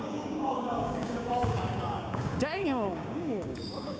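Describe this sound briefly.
A basketball bouncing on a gym court floor in short repeated knocks, under steady, indistinct voices of players talking throughout.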